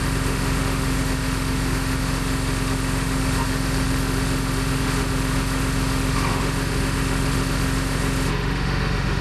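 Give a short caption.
Tow truck's engine running steadily, with a constant hum.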